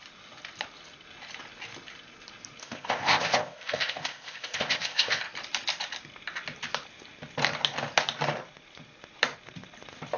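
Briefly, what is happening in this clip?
Hard plastic pieces of a dog treat puzzle clicking and clattering in bursts as a dog noses and paws at it, shifting its wedges and knocking its bone-shaped pegs about on a wooden floor.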